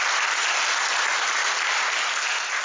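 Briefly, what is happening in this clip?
Audience applauding.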